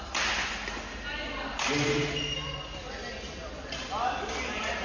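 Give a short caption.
People talking and calling out in a large indoor sports hall, with scattered sharp knocks and clicks and a steady hum from the hall.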